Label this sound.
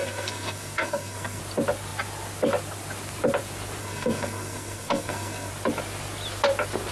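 knocking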